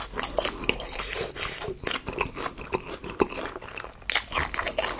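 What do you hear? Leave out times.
Crispy seasoned fried chicken being bitten and chewed close to the microphone: a steady stream of crunching crackles from the coating, with wet chewing between bites.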